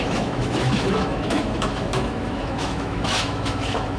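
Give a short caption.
Goods being taken off and rehung on a shop's wall display hooks: irregular clicks, knocks and rustling.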